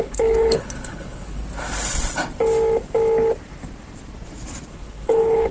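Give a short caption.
Mobile phone ringback tone on speakerphone.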